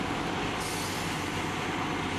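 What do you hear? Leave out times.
Large Hitachi hydraulic excavators' diesel engines working under load while digging and loading soil, a steady heavy mechanical din with thin high squeals coming and going.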